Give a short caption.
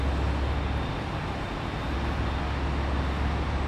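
Boeing 787-8 jet engines at low taxi power.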